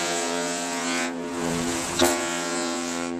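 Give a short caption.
Whistle of the Great Lakes bulk carrier Algolake sounding a salute: one long, deep, steady blast rich in overtones.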